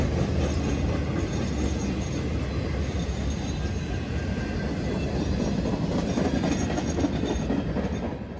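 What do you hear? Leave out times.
Union Pacific rail train's flatcars, loaded with long welded rail, rolling past close by: a steady rumble and clatter of steel wheels on the track, with brief high wheel squeals now and then.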